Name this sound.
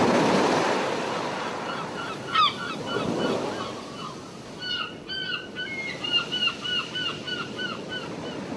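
water waves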